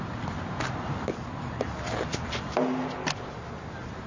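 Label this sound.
softball bat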